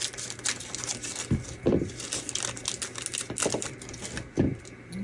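A small clear plastic bag crinkling as it is cut open with scissors and handled, with scattered light crackles and small clicks.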